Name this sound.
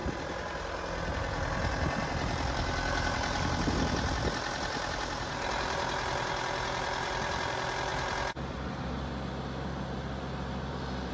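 utility vehicle engine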